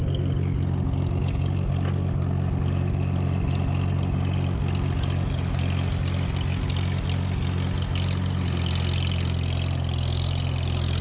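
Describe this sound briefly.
1942 Farmall H tractor's four-cylinder engine running steadily as the tractor is driven across a pasture.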